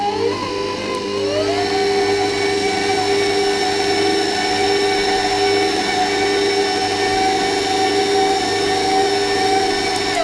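Electric stand mixer with a paddle attachment running, beating flour and mashed banana into cake batter: a steady motor whine whose pitch wavers in the first two seconds and then holds, winding down with a falling whine as it is switched off at the very end.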